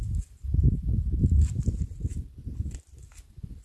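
Irregular low rumble of wind buffeting the microphone, swelling about a second in and dying down near the end, with a few faint clicks of a knife cutting raw chicken.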